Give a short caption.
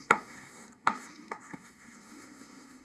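Chalk writing on a chalkboard.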